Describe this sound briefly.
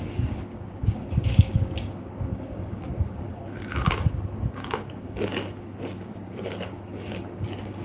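Crunching and chewing of thin, crispy fried potato sticks, close to the microphone: an irregular run of crisp crackles.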